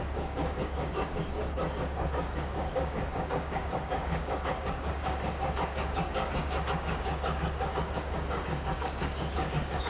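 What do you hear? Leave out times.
Steam locomotive working a passenger train, its exhaust beats coming in rapid succession and growing louder as it approaches.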